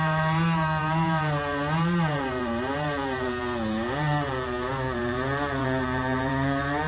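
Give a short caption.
Two-stroke chainsaw cutting trembesi wood, its engine pitch sagging under load and recovering.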